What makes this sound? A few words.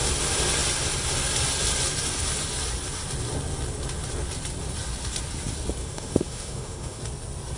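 thermite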